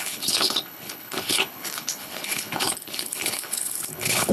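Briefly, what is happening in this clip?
Small metal nail tools clinking and jangling against each other as they are handled and packed, in a run of scattered light clinks.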